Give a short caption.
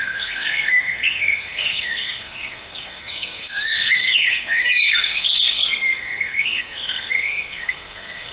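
Birds chirping and calling in overlapping bouts of quick high notes and sweeps, with short lulls between the bouts.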